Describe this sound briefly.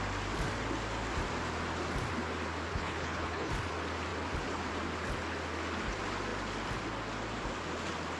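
A river rushing over a shallow, rocky riffle: a steady, even rush of white water.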